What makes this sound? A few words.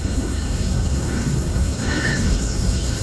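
room tone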